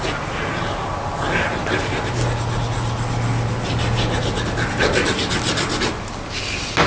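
Cardstock and paper being handled and slid over a self-healing cutting mat, with soft rubbing and scraping. One sharp tap sounds about six and a half seconds in.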